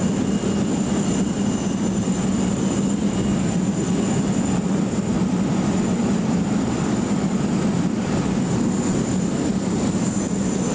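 Steady drone of ramp machinery around a parked Airbus A380: a low hum under a wash of noise, with a thin high whine above it.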